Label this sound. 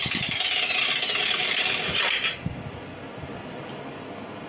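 angle grinder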